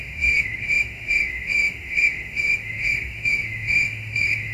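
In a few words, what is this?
cricket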